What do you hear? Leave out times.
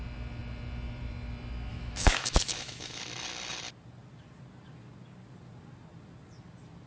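High-voltage electrical arc through a woodpecker on a utility pole: a steady electrical buzz.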